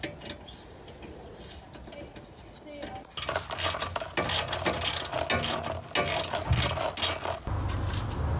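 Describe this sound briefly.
Scattered metallic clicks, clinks and rattles from hand work on a brake caliper as new brake pads are fitted.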